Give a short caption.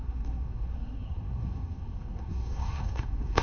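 Yarn and crocheted fabric handled while pieces are stitched together: scattered soft scratchy rustles and light clicks, with a couple of short rising swishes as the yarn is drawn through the stitches, over a steady low hum.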